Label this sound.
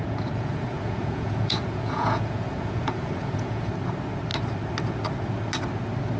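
magnets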